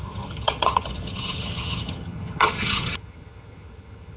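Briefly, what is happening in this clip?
Small plastic resin pellets being scooped and poured into a glass, a rattling hiss heard in two long stretches, after scraping and a thump from clamping the mold in the machine's vise.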